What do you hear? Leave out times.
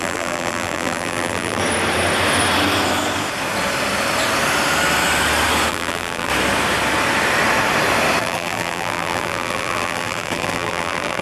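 Articulated street tram running along street track: the steady rumble and rail noise of the car, mixed with road traffic.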